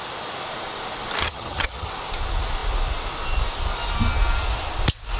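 Bug-A-Salt 2.0 Lawn & Garden salt gun: two quick clicks a little over a second in, then about five seconds in a single sharp crack as it fires a charge of salt into aluminium foil from 3 feet.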